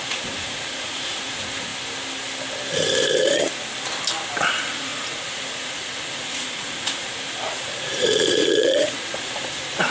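A man burping loudly twice after gulps from a glass mug of juice: once about two and a half seconds in and again near the end, each under a second long.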